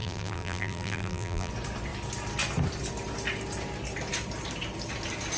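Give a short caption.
Eggs frying in oil in a pan on the stove: a steady sizzle with scattered crackles and pops.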